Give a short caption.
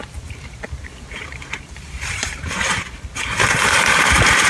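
Close-up chewing of a mouthful of bacon, egg and cheese croissant. It starts with faint mouth clicks.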